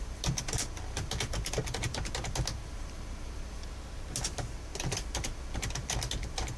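Typing on a computer keyboard: two runs of quick, soft keystrokes with a pause of about a second and a half between them.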